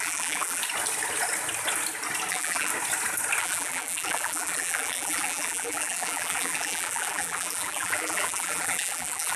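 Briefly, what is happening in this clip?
Steady rain on a tin roof, with runoff pouring off the roof edge in a continuous stream.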